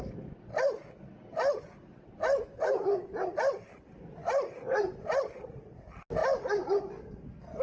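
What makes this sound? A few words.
dog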